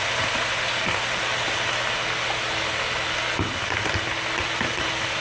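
Chicken breasts frying in oil in a pan, a steady sizzle, with a few sharp clicks in the second half.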